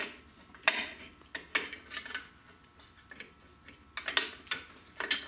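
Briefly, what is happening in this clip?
Steel brake shoes and their return springs on an MGB's rear drum brake clinking and scraping against the backing plate as they are worked into place by hand.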